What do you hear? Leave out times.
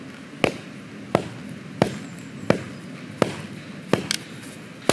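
Hatchet lodged in a cedar round, knocked down again and again onto a stump chopping block to drive the split.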